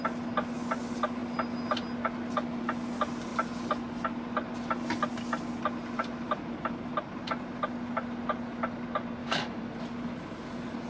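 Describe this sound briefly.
Scania P410 truck's diesel engine running steadily while driving.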